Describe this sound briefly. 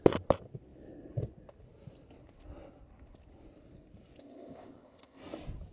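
Via ferrata lanyard carabiners clinking and scraping along a steel safety cable, mixed with the scuffing of climbing on rock.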